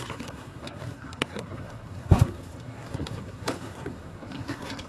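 Clicks and knocks of handling in a fishing boat while a caught bass is held and unhooked, with one loud low thump about two seconds in. A faint steady low hum runs underneath.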